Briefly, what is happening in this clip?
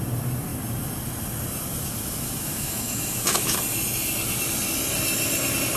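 Traxxas TRX-4 Sport RC crawler driving through grass: a steady hissing run of motor, drivetrain and tyres.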